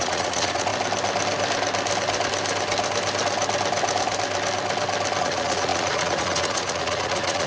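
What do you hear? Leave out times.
Domestic sewing machine running steadily at speed for free-motion stitching, its motor humming under rapid, even needle strokes.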